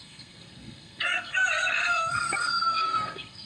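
A rooster crowing once: a short first note a little over a second in, then a long held note that fades out about three and a half seconds in.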